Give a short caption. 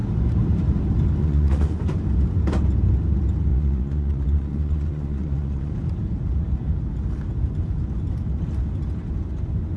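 Steady low rumble of a jet airliner heard from inside the cabin during touchdown and the landing roll.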